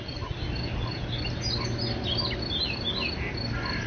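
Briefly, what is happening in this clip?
A cricket chirping in a steady, even rhythm, with birds calling now and then over a low steady hum.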